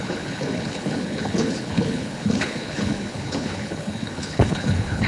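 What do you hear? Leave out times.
Steady room noise from a seated audience in a large gym hall, with scattered small clicks and rustles.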